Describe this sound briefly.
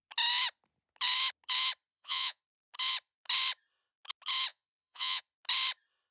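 Rainbow lorikeet with a broken lower beak screeching in distress.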